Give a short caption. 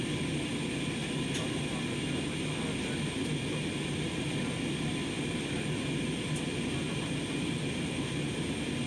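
Steady cabin noise of an Airbus A320-family airliner in cruise: the jet engines and rushing air make a loud, even rumble, with a few faint steady whines above it.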